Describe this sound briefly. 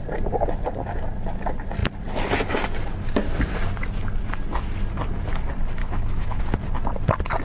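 Close-miked eating sounds: wet chewing and slurping on sauced meat held in the hands.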